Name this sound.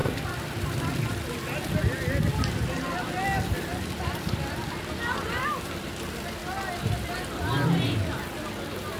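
voices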